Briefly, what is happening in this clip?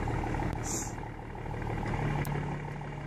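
An engine running steadily at an even idle, with a few faint sharp clicks.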